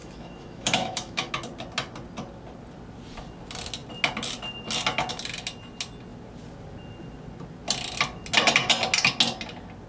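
Ratchet wrench clicking in quick bursts, three main runs of rapid clicks, while tightening 12 mm bolts on a generator's steel frame.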